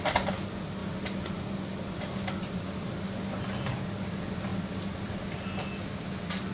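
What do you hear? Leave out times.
Light metallic clicks and clinks of a spanner turning a nut on a steel wire display rack.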